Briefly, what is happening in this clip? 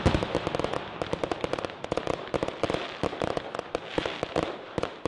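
Fireworks display going off.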